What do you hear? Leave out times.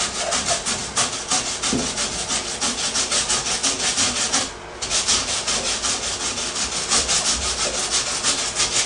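Peeled potato rubbed back and forth against a perforated cylindrical metal grater.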